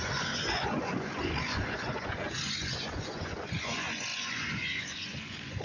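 Motocross dirt bike engines at full race throttle as the bikes pass, a loud rough rasp.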